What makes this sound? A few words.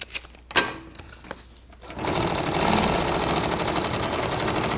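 sewing machine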